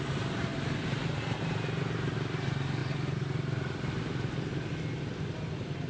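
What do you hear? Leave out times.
An engine running steadily in the background, a continuous low drone that shifts a little in pitch.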